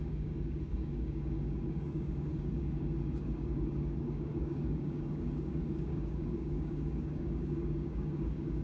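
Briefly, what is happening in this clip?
Cabin drone of a Boeing 737-800 taxiing, its CFM56-7B engines at low taxi power.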